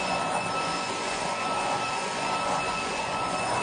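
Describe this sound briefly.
Roidmi F8 cordless stick vacuum running as its motorised roller head is pushed over a shag rug.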